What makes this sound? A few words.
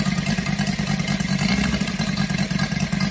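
model aircraft engine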